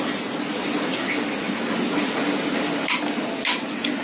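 Steady background hiss with a faint hum, broken by two sharp clicks about half a second apart around three seconds in, as small parts are handled.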